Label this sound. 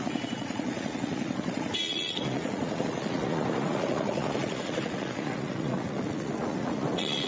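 vehicle horn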